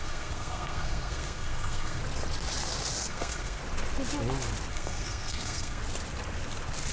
Brussels, Kinsendael natural reserve, fireccracker and dogs
Kids playing nearby with firecrackers and a woman with two small dogs. No rest for wild species..
SD-702, Me-64, NOS.